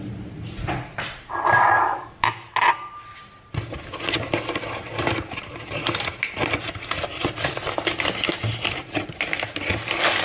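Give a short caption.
Rolled oat flakes poured into a drinking glass with a long rustling pour, among clinks of glass and a ceramic bowl on a countertop. Several sharp knocks come later.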